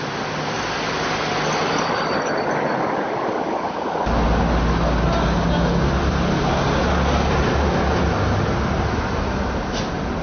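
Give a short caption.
Road traffic noise.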